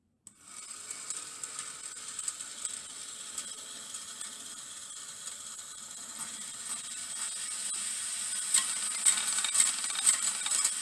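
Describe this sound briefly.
Small wooden marble machine running: a small electric motor turns the twisted wooden screw lift while steel balls roll along brass wire rails and click as they drop and knock together.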